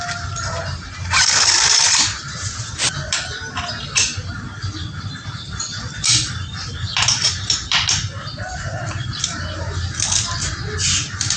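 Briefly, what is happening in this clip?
Small metallic clicks and ticks of a hex key turning in the saddle clamp bolt of a bicycle seatpost.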